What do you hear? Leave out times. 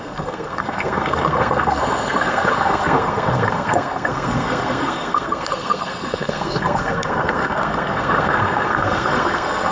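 A scuba diver breathing through a regulator underwater.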